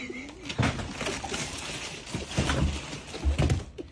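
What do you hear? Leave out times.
Duct tape and packaging being pulled and torn off a gift box, a rough tearing and crinkling noise broken by a few knocks of the cardboard box.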